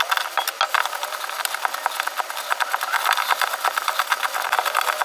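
Hands kneading dough in a stainless steel bowl and then on a countertop: a quick, irregular run of small clicks and taps, with one louder click about a second in.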